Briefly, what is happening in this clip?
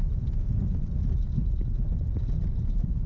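Car driving along a rutted dirt track, heard from inside the cabin: a loud, uneven low rumble of engine and tyres with scattered small knocks and rattles.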